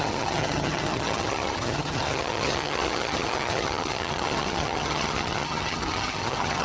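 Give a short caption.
UH-1Y Venom helicopter hovering overhead with a sling load, its rotor noise mixed with wind buffeting the microphone.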